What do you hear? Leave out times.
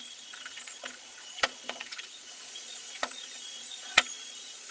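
A cloth pad being rubbed by hand over a veneered wooden case, giving a steady high hiss with irregular sharp clicks and taps.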